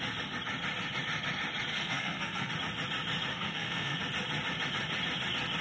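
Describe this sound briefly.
Narrow-gauge train running.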